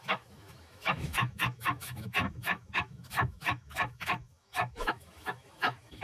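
Kitchen knife chopping an onion on a wooden cutting board: a run of sharp knocks of the blade on the board, about four a second, with a brief pause about four and a half seconds in.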